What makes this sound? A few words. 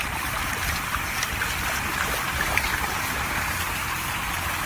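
water splashing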